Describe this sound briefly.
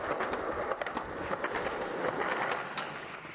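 Skateboard wheels rolling over rough concrete, with several sharp clacks of the board popping and landing.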